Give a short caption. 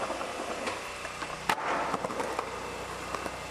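Skateboards on concrete: wheels rolling with a steady grinding noise, broken by many sharp clacks of boards popping and landing across several tricks.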